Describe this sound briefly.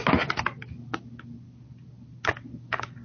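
Handling noise from the recording camera being moved and adjusted.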